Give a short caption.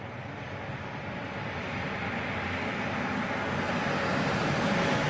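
CFR Class 41 electric locomotive approaching and passing close by.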